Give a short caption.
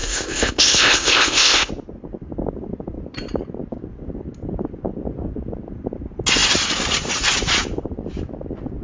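Aerosol cleaner spraying into the CVT housing in repeated hissing bursts.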